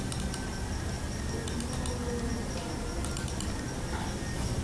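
Computer mouse clicking in three short bursts of quick clicks, over a steady low hum from the recording.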